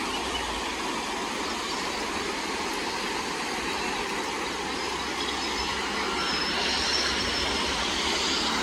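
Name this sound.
floodwater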